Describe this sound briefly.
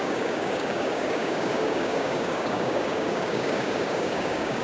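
Steady rushing of a shallow, rocky mountain creek flowing over stones and riffles.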